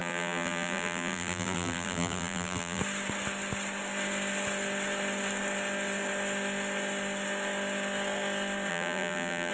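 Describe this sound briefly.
Multifunction chopper driven by a 2 hp electric motor running steadily with a constant hum and dense whirring, its blades chopping plant material as it is fed.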